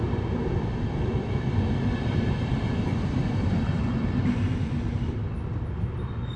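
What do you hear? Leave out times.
Electric locomotive and a long rake of double-deck passenger coaches running past.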